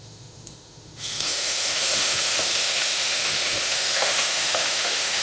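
Chopped onions hitting hot oil and whole spices (cumin, bay leaf) in an aluminium pressure cooker: a faint sizzle jumps to a dense, steady frying sizzle about half a second in, with a spatula stirring. The sound cuts off suddenly near the end.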